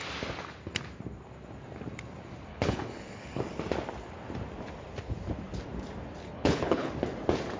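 Firecrackers and fireworks going off at irregular intervals: scattered single sharp bangs and pops over a steady background rumble, more of them from about two and a half seconds in.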